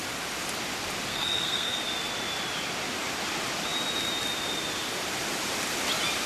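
Steady rushing noise of wind buffeting the microphone outdoors. Over it come three long, thin high whistles, each held level for about a second and a half and dropping away at the end, with a few short chirps between the second and third.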